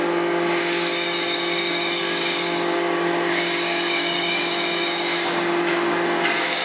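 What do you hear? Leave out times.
Hydraulic power unit of a horizontal bagging baler running.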